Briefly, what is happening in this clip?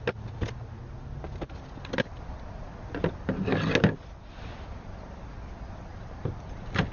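Scattered sharp metallic clicks and knocks.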